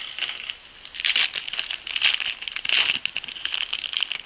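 Foil wrapper of a football trading-card pack being torn open and crinkled by hand: a run of short crackling rustles, the sharpest about three seconds in.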